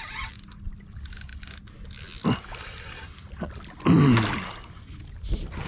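Spinning fishing reel being cranked, its mechanism whirring and clicking, as a small bass is reeled to the kayak and splashes at the surface. A short low vocal sound stands out about four seconds in.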